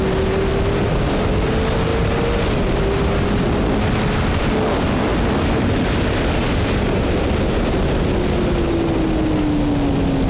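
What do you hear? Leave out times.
A 2012 Kawasaki ZX-6R's inline-four engine at speed on track under a heavy rush of wind on the microphone.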